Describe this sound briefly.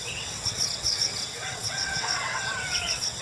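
Handheld pump pressure sprayer spraying a fine mist.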